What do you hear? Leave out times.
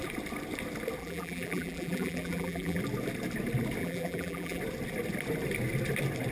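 Muffled underwater ambience picked up by a GoPro in its waterproof housing: a steady low rushing with scattered faint clicks and crackles.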